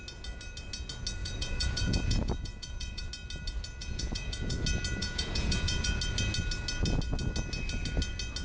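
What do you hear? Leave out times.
A freight train of loaded centerbeam lumber flatcars and boxcars rolling through a grade crossing: a steady low rumble of steel wheels.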